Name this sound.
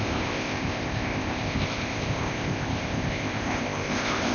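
ocean waves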